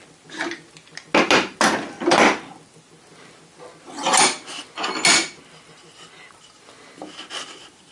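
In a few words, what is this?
drill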